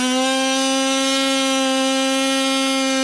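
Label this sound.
model boat engine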